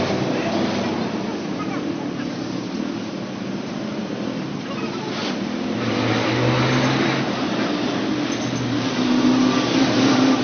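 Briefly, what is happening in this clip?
Street traffic with people talking in the background, the words not made out.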